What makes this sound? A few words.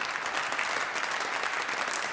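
applause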